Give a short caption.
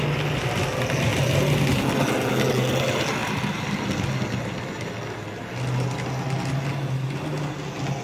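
HO-scale model train running on the layout.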